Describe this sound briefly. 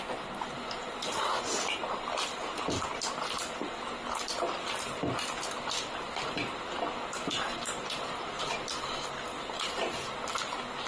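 Close-up eating sounds of two people eating rice and curry with their hands: wet squishing as fingers mix the food on metal plates, and chewing with many scattered sharp mouth clicks and smacks.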